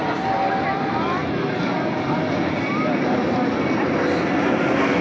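Maxx Force steel roller coaster train running along its track overhead with a steady roar, over the chatter of people nearby.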